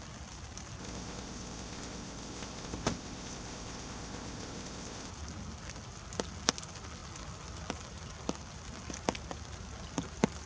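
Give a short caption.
Light rain: scattered sharp drips, falling irregularly from wet bare branches, over a steady soft hiss and a low rumble.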